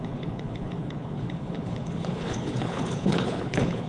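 Smartphone keyboard typing clicks: a quick, even run of light ticks, then a flurry of louder, sharper taps near the end.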